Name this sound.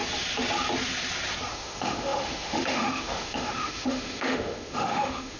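frying chicken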